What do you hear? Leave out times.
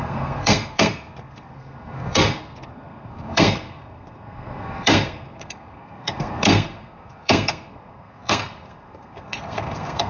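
Hammer striking a drive pin punch to knock the ground-flush steel hinge pin out of a Toyota Tundra door hinge.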